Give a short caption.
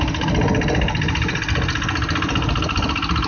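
Two-wheel hand tractor's single-cylinder diesel engine running steadily with a fast regular chug as it ploughs wet paddy mud.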